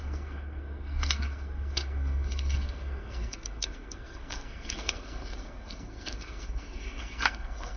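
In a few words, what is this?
footsteps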